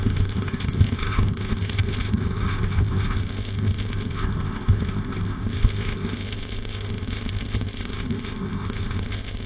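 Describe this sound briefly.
Steady wind rush and rolling road noise from a camera mounted on a moving bicycle's handlebars, with a heavy low rumble throughout.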